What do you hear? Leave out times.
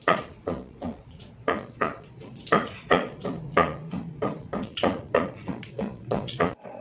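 Oil heating in a steel wok, with a faint sizzle.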